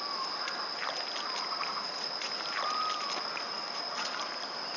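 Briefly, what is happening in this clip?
Swamp ambience: a steady, high-pitched insect drone, one unbroken tone.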